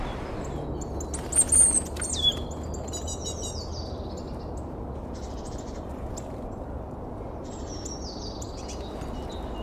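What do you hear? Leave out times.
Eurasian nuthatches and great tits at a wooden seed feeder.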